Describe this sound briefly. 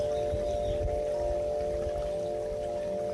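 Several steady ringing tones sounding together, chime-like, one of them pulsing, with short higher notes coming and going.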